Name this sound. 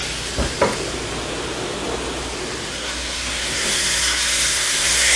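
sizzling meat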